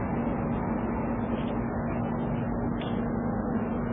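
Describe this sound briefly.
Steady hiss with a low hum underneath, unchanging throughout; no meowing.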